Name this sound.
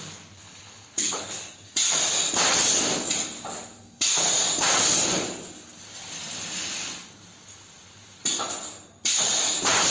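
nail gun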